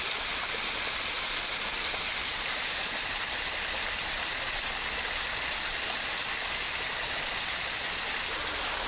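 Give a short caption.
Thin waterfalls spilling off rock ledges and dripping from an overhang, splashing into shallow pools as a steady water noise.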